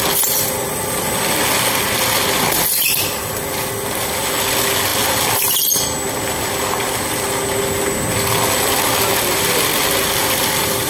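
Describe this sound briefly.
Industrial LDPE film shredder running steadily, its toothed cutter rotors gripping and tearing plastic film sacks. A steady machine hum carries on underneath.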